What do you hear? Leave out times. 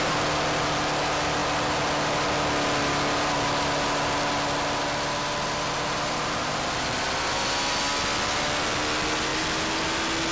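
A Honda motorcycle running flat out at close to 300 km/h. Heavy wind rush over the microphone covers a steady high-revving engine note that barely changes pitch.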